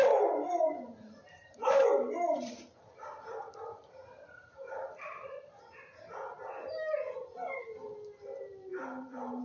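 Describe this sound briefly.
Dogs in a shelter kennel barking and yelping over one another.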